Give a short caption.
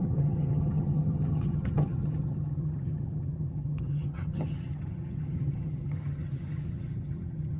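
Car driving, its engine and road noise heard as a low rumble inside the cabin.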